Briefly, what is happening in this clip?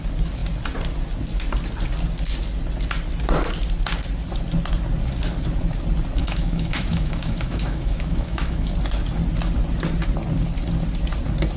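Wood fire burning in a fireplace, the firewood crackling and popping in irregular sharp snaps over a low steady rumble.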